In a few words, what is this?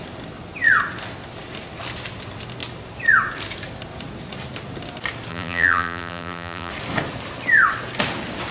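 bird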